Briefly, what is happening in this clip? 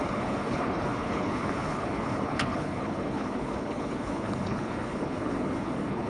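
Steady road and engine noise of a car driving along a paved road.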